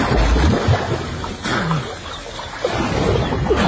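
Pond water splashing and sloshing irregularly as a person moves through it by hand, with a low thump about a third of a second in.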